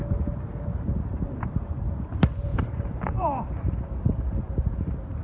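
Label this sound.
football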